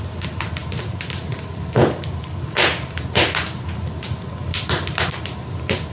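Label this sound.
crackling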